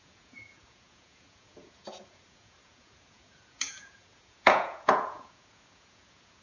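A single sharp snip of diagonal cutters, followed by two knocks about half a second apart, with a few faint handling clicks before.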